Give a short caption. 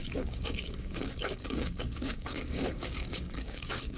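Close-miked eating sounds: wet chewing and mouth clicks from a mouthful of rice and spicy stir-fried beef, along with fingers scraping and squishing rice and chilli sauce on the plate.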